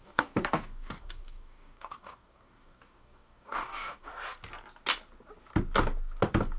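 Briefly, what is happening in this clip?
Plastic shrink wrap tearing and crinkling as it comes off an aluminium card briefcase, with scattered clicks and knocks of the metal case being handled on a table.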